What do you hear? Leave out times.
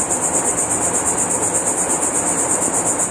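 Cicadas calling.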